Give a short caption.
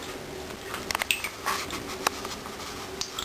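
A Savannah cat's paws splashing in shallow water in a bathtub as it paws at goldfish: scattered small splashes, drips and taps at irregular intervals, over a steady hum.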